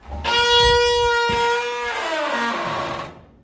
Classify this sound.
Sound effects > Human sounds and actions